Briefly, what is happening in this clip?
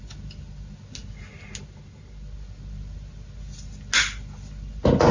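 A few faint clicks.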